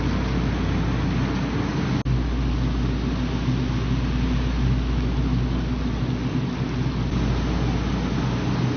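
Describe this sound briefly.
Steady outdoor wind noise rumbling on the microphone, mixed with the hiss of ocean surf below.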